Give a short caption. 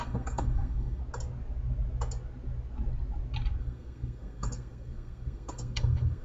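Computer mouse clicks and keyboard keystrokes at an irregular pace.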